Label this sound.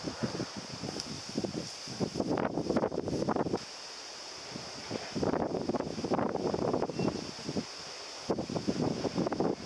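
wind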